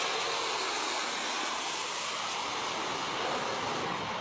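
Jet engine noise from a low-flying space-shuttle-shaped aircraft coming in to land: a loud, steady rush that eases slightly near the end.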